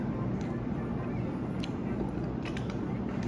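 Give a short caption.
Person chewing a McDonald's chicken nugget, with a few short, sharp mouth clicks scattered through, over a steady low hum.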